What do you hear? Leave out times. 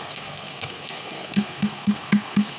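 Sharp knocks of stones being set in place.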